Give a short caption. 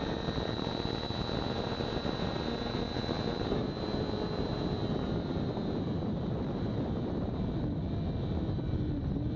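2013 Kawasaki ZX-6R inline-four engine through a Hindle full exhaust, heard onboard at track speed.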